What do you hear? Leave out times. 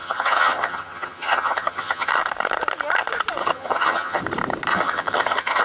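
Ice skate blades scraping over the ice as a skater strokes along: a continuous scraping hiss broken by many short crackles.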